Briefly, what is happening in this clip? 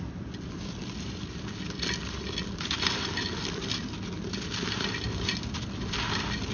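Dry, stony red dirt crumbling and crunching under bare hands, in repeated grainy bursts. Loose grit patters into a terracotta clay pot. A steady low hum runs underneath.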